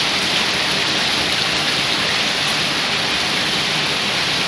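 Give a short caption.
Heavy rain pouring steadily, with runoff water streaming down a sloping yard. An even, unbroken hiss.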